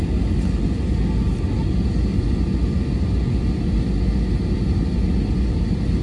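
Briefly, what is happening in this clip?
Steady low rumble of an Airbus A320 heard from inside the passenger cabin: engine and airflow noise, even throughout, with a faint steady hum above it.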